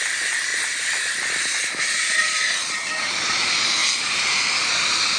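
Steady rushing hiss of pressurised gas: LPG leaking and burning from a gas cylinder's hose while a hand-held fire extinguisher is discharged onto the flame.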